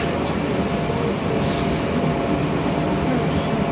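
Steady rumble and hum inside an R160 subway car with its doors closed, with a faint steady tone and a couple of brief hisses, one near the start and one about one and a half seconds in.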